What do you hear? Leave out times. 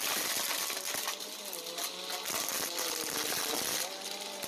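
Bissell upright vacuum cleaner running on a shag rug, sucking up plastic pony beads that clatter and rattle through the nozzle. The motor's whine wavers up and down in pitch, and the sound swells and drops as the vacuum is pushed back and forth.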